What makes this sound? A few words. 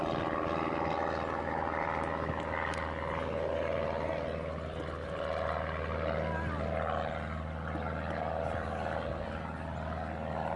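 engine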